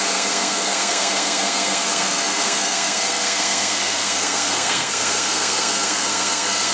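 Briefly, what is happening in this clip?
Matsuura RA-1 CNC vertical machining center running: a steady whine of several tones over an even hiss, with a few faint knocks now and then.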